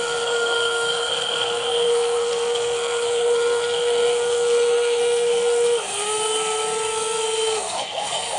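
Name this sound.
RC excavator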